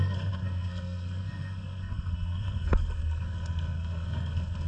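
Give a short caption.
Komatsu PC210 hydraulic excavator's diesel engine running steadily under work, with scattered knocks and clanks from the machine.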